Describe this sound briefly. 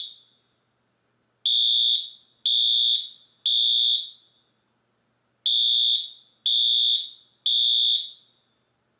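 A building fire alarm sounds loudly in the temporal-three evacuation pattern: three high beeps, a pause.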